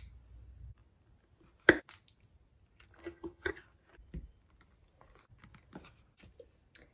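Plastic paint pots being handled and squeezed out onto a plastic palette tray: a sharp click about one and a half seconds in, then scattered soft clicks, taps and squelches.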